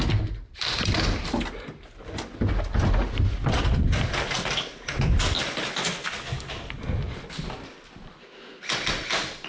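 Thuds, taps and knocks of a moving player's footsteps and gear close to the microphone, dense over the first half, then a few sharper clicks near the end.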